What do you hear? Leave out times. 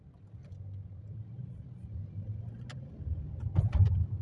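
Road and engine noise heard inside a moving car.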